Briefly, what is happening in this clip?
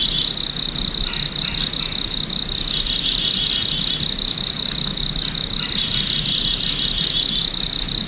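Insects trilling: one steady, high, fast-pulsing trill runs throughout.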